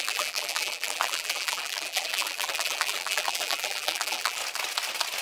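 Ice rattling hard inside a metal cocktail shaker tin filled all the way up with ice, shaken vigorously and without pause: a dense, continuous clatter of rapid clicks, with the ice flipping through the tin to chill the drink.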